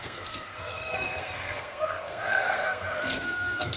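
A rooster crowing faintly, one long drawn-out crow that lasts about three seconds.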